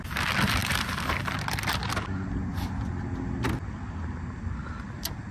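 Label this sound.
plastic wrapping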